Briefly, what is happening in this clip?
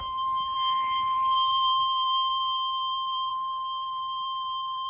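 NOAA Weather Radio 1050 Hz warning alarm tone coming from a handheld weather radio's small speaker.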